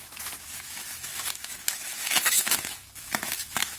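Crumpled newspaper packing rustling and crinkling in irregular bursts as hands dig through a cardboard box, with a clear plastic bag crackling as a wrapped item is lifted out. The rustling is busiest about two and a half seconds in.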